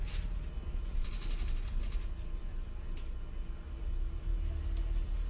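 Riding inside a moving double-decker bus: a steady low engine rumble and hum, with rattles and clicks from the bus body and fittings here and there.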